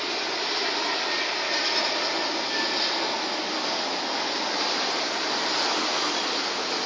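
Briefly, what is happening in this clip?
Jet noise from an Airbus A330-900neo's Rolls-Royce Trent 7000 engines as the airliner passes close overhead on final approach with its gear down.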